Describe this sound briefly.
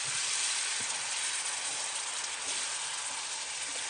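Spiced egg-curry sauce sizzling and bubbling in a frying pan: a hiss that grows gradually quieter.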